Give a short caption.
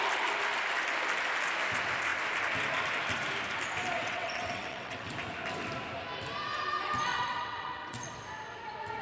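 Basketball bouncing on a gym floor during live play, with players' shouts and sneaker squeaks echoing in a large sports hall.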